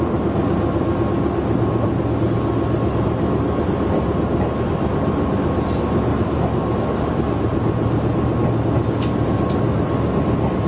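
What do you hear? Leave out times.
Meitetsu 6800 series electric commuter train running, heard from inside the car: steady motor hum and wheel-on-rail noise.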